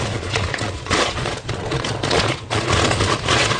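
Plastic rustling and crinkling as a fashion doll and small plastic toys are handled: a quick, irregular run of crinkles and rustles.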